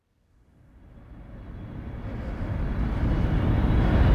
대한민국 서울특별시 서초구 반포2동 649-1 - Han river, Banpo Hangang Park, Dockside Metal Squeak
Banpo Hangang Park, soft water splash, dockside squeaking metal sound.
반포한강공원, 물소리 철썩철썩, 부둣가 쇳소리